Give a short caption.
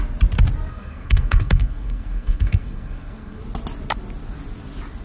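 Computer keyboard typing.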